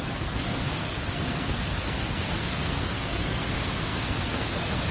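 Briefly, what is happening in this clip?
Niagara's Horseshoe Falls thundering down, heard from a portal directly behind the falling water: an even, unbroken rushing noise.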